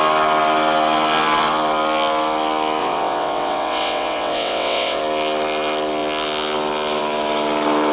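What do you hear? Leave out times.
A de Havilland DHC-2 Beaver floatplane's radial piston engine and propeller, a steady, even drone with a hiss over it.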